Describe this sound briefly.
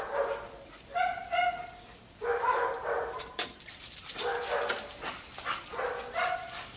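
Several dogs barking and giving higher-pitched yelps in short repeated bursts while they chase and wrestle in play.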